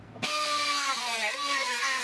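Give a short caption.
Cutoff wheel cutting through the car body's sheet steel, its whine wavering up and down in pitch as the disc is loaded.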